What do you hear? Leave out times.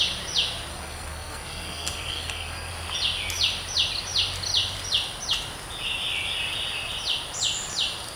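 Forest ambience.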